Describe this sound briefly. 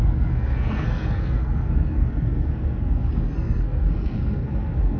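Road noise inside a moving car's cabin: a steady low rumble of engine and tyres.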